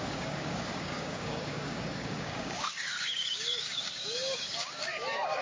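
A 1/10-scale electric RC drag car launching and running down the track, its motor giving a high whine that slides in pitch. The whine starts abruptly about two and a half seconds in and is followed by spectators shouting and cheering.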